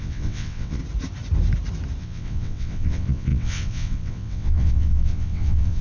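Pen writing on paper: a run of short, irregular strokes with soft low rubbing as the hand moves across the sheet.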